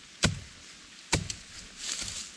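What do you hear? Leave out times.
Steps rustling through dry grass and fallen leaves.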